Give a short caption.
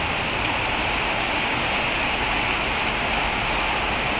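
Heavy rain pouring steadily onto a street and the surfaces around it, an even hiss that does not let up.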